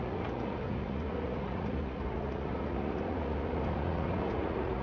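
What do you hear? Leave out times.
Car heard from inside the cabin, pulling away from a standstill and accelerating.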